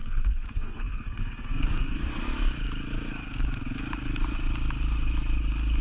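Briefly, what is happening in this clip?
Off-road rally motorcycle engine running continuously, revving up and down. Under it there is a steady low rumble and many short clicks and clatters.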